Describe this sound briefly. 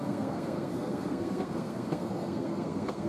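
Bangladesh Railway intercity passenger coaches rolling past on the track: a steady rumble with repeated clicks of the wheels over the rail joints.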